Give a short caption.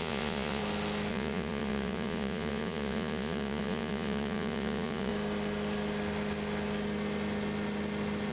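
Light aircraft engine and propeller droning steadily in flight, an even hum with a hiss of passing air over it.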